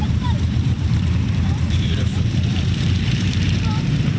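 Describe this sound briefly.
Avro Lancaster's four Rolls-Royce Merlin piston engines running, a loud, steady deep drone.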